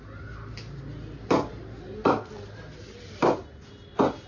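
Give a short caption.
A cricket ball bounced repeatedly off the face of an SS Vintage Rapier cricket bat in a ping test of the willow: five sharp wooden knocks at uneven intervals, each with a brief ring. The seller judges the bat a good one.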